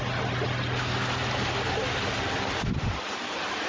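A steady low mechanical hum over a rushing noise. About three seconds in comes a short low thump, after which the hum stops and only a quieter hiss remains.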